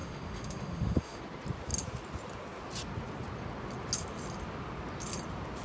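Light metallic jingling: short clinks of small metal pieces that come in little clusters several times, over a steady low rumble, with a sharp thump about a second in.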